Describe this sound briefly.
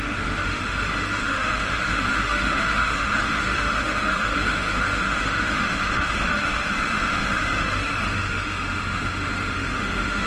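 Single-cylinder Briggs & Stratton engine of an SAE Baja off-road buggy running under throttle while driving over a dirt track, its pitch rising and falling as the driver works the throttle.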